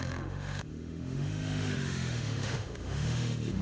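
Off-road vehicle engine revving hard, its pitch rising and falling, with an abrupt change in the sound about a second in.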